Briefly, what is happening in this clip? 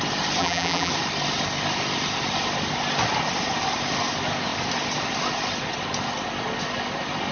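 Industrial steam iron hissing in long stretches as steam is let out, over a steady machine hum, with a few sharp knocks.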